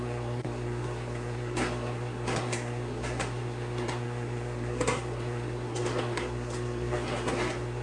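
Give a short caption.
Scattered clinks and knocks of hand tools being picked up and set down over a steady electric motor hum.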